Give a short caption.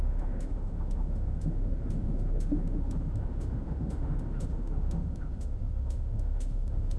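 Underwater ambience in a shallow pond: a steady low rumble that swells and eases slowly.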